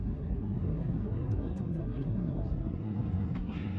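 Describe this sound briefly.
Steady low drone of an airliner cabin in flight, the engine and airflow noise running evenly throughout.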